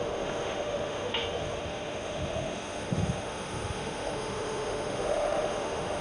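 Crickets chirping steadily at night in a high, evenly pulsing band over a steady hiss. There is a short click about a second in and a few low thumps around three seconds in.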